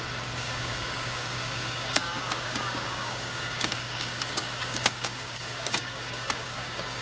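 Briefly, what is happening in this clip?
Power unit of hydraulic rescue tools (spreaders and cutters, the jaws of life) running steadily while a crashed minivan's door is cut and spread, with repeated cracks and snaps of metal and glass giving way.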